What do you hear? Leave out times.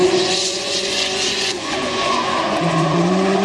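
Two drift cars sliding in tandem: their engines revving up and down over and over with the throttle, over continuous squeal from the spinning rear tyres.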